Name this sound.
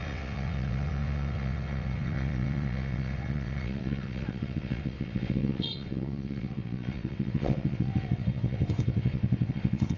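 vehicle engine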